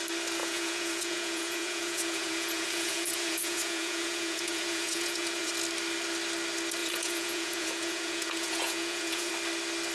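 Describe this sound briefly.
Machinery whining steadily from stones being unloaded next door.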